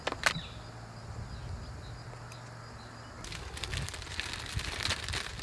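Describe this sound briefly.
Plastic packaging crinkling.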